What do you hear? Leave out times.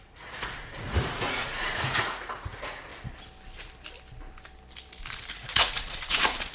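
Foil trading-card pack from a 2016 Phoenix football box being torn open and crinkled by hand.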